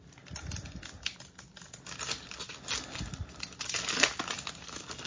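A Topps Chrome trading card pack's foil wrapper crinkling as it is handled and torn open by hand, in irregular crackles that grow denser and louder over the last couple of seconds.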